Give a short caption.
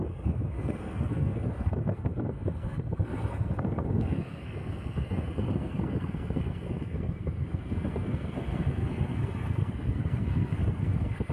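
Motorcycle engine running while riding, heavily mixed with wind noise on the microphone.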